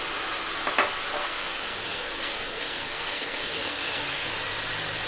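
Tomato paste sizzling as it fries in hot mustard oil and spices in a metal kadhai, being stirred with a spoon; a single light knock about a second in.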